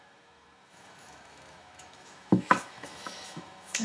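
Scissors trimming construction paper: faint paper rustling, then two sharp snips close together about two and a half seconds in, with a few small clicks after.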